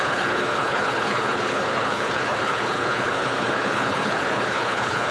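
Milling machine running at a steady pitch while a corner-rounding end mill cuts the last corner of a steel bar.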